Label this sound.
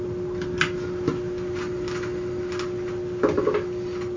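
sewing machine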